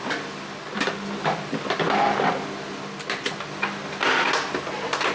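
Light clicks and knocks of plastic and metal parts as a blender jar is fitted and locked onto a stand mixer, about a dozen irregular taps with the firmest near the middle and toward the end.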